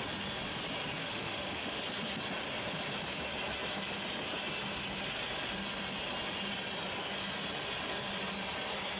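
Empty railroad tank cars of a freight train rolling past, wheels on the rails making a loud, steady rolling noise with a faint steady squeal. A covered hopper buffer car is last by near the end.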